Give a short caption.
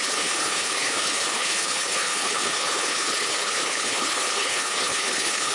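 Hand-held hair dryer running steadily, a constant rushing blow with a faint steady whine in it.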